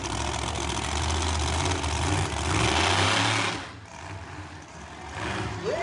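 Monster truck engine running loud and revving, its pitch climbing, then dropping away abruptly just under four seconds in before picking up again near the end.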